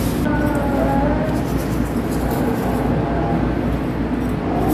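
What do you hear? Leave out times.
Kitchen tap running into a stainless steel sink while the basin is scrubbed.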